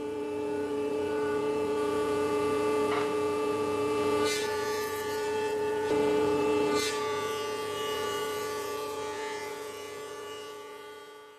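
Jointer running with a steady whine from its spinning cutterhead as a walnut board is fed across it, the knives cutting with a louder hiss about 3, 4 and 6 to 7 seconds in. The sound fades out near the end.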